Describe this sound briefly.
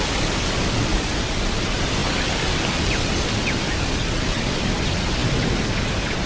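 Strong stormy wind rushing steadily, with a few faint, short bird chirps scattered through it.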